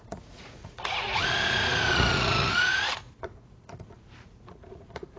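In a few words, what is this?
impact wrench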